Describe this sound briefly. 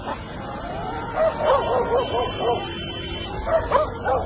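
A dog whining.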